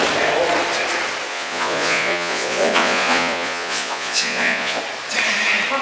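Indistinct voices in a large, echoing gym hall, with three sharp slaps of sparring strikes landing, about two, three and four and a half seconds in.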